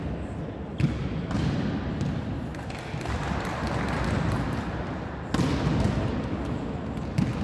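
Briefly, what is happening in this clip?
Several volleyballs being struck and bouncing on the court floor, giving irregular overlapping thuds and slaps that ring in a large sports hall.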